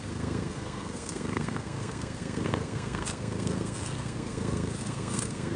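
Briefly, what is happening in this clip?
A relaxed domestic cat purring faintly and steadily while its head is rubbed.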